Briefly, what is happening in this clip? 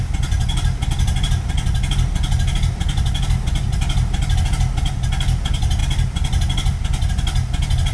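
Pontiac 400 V8 in a 1986 Firebird idling extremely rough through its dual exhaust, with a choppy, uneven lope that sounds like a big cam although the engine is not cammed. The owner guesses the fuel pump or fuel filter is starting to fail.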